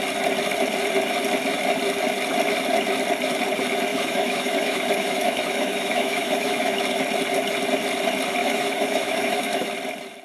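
Rapido OO-gauge Metropolitan Railway E-Class model locomotive running on a rolling road: a steady whir of its small electric motor and gears, with several held whining tones.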